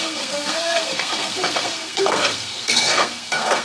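Ginger-garlic paste and onion sizzling in hot ghee in a kadhai while being stirred. The utensil scrapes and knocks against the pan several times in the second half.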